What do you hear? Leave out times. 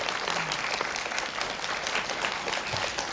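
Studio audience applauding, a dense steady patter of many hands clapping.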